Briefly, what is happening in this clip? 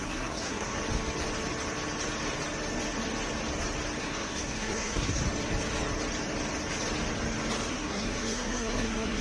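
Steady machine noise of a waste-paper baling line at work: the horizontal hydraulic baler's power unit and the feed conveyor running together, with a few held tones and occasional light knocks.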